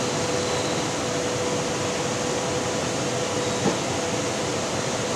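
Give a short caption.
Steady drone of running machinery or a fan.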